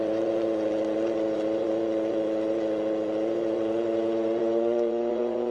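Blender motor running at speed, churning a thick smoothie: a steady hum whose pitch rises slightly about four and a half seconds in.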